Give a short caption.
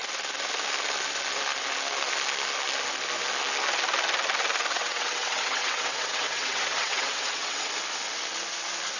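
Police helicopter flying low overhead: a steady, loud rhythmic rotor chop over engine whine.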